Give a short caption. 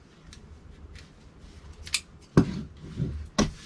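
Dressmaking shears snipping the tailor's-tack threads between two layers of cut jacket fabric, as scattered single sharp snips. Fabric rustles now and then as the layers are pulled apart.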